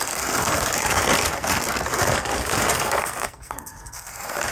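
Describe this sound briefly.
Plastic packing material and bubble wrap being crumpled and pulled out of a shipping box.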